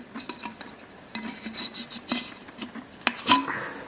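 Rolled paper insert being shaken and pulled out of an upturned single-wall 18/8 stainless steel Klean Kanteen Classic flask. Scattered light taps and clinks against the steel, with a louder knock and a brief ring about three and a half seconds in.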